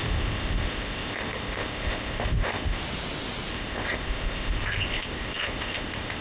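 Light metallic clicks and taps at irregular intervals, with a few dull bumps, as small metal parts of a hydraulic floor jack are handled and fitted by hand.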